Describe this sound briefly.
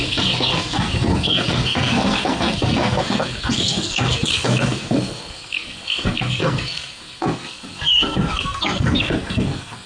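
A flock of young layer-type chicks peeping and cheeping, many short high calls overlapping, with scattered knocks and bumps.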